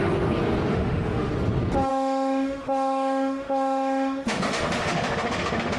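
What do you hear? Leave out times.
Sea King helicopter passing low overhead with rotor and wind noise.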